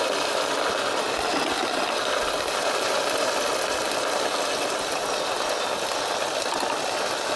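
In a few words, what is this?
camp stove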